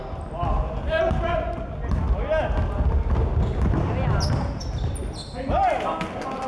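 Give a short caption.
Basketball bouncing on a hardwood sports-hall floor during play, mixed with players' shouts and running steps, all echoing in the large hall.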